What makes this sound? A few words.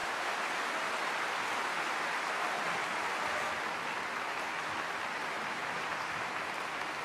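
audience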